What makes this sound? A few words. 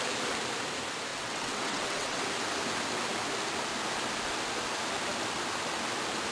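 stream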